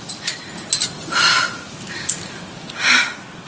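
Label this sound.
breathing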